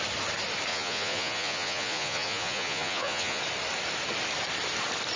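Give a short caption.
Night insects calling: a steady high-pitched trill throughout.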